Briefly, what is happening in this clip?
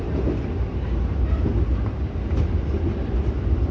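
JR E231-series electric commuter train running on track, heard from inside the front car: a steady low rumble of wheels on rail.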